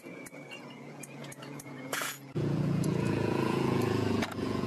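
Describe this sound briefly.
Steel parts clinking as a crown gear is seated on a truck differential carrier and its bolts are handled.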